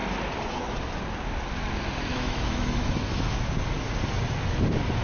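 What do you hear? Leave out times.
Steady road noise from a moving vehicle heard through its dashcam: tyre, engine and wind noise that slowly grows louder.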